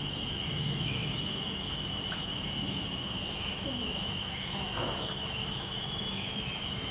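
Insects calling: a steady high-pitched drone, with a pulsing call repeating two or three times a second over it that stops near the end.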